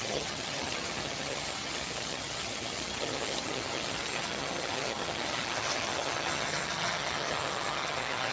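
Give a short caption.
Rushing river water with the engines of off-road 4x4s driving through the ford and past close by, one after another.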